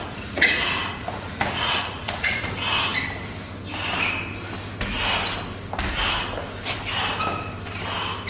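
Light open-hand and fist strikes landing on a standing partner's body and clothing: irregular dull hits about once a second, aimed at the muscles and not hitting hard, with breathing sounds between them.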